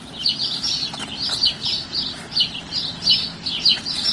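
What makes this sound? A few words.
bird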